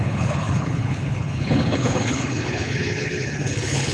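Street traffic noise: a steady low engine rumble, with a faint high-pitched squeal from about two to three and a half seconds in.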